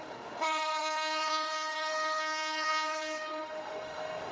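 Train horn sounding one long steady blast that starts about half a second in, after a brief break, and fades out about three seconds later. The noise of a passenger train rolling past on the tracks runs underneath.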